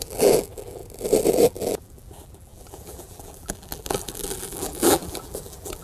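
Utility knife blade cutting through the molded foam backing of a carpet truck bed liner panel, a series of short scraping, tearing strokes with the loudest about half a second in, around one and a half seconds in, and about five seconds in.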